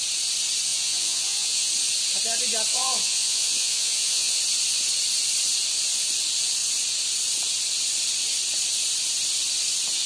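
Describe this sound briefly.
Steady high-pitched insect chorus filling the forest, an even hiss with no low rumble.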